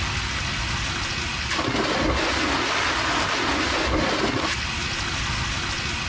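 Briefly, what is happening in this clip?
Water spraying or pouring in a steady rushing hiss.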